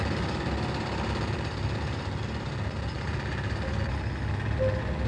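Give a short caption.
Tunnelling machinery and a spoil conveyor running: a steady, dense mechanical rumble and clatter.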